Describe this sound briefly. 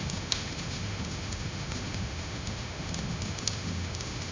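Wood logs burning in an open fireplace: a steady low rush of flame with scattered sharp crackles and pops from the wood.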